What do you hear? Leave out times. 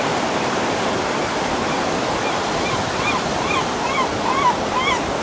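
Steady rush of Pacific surf.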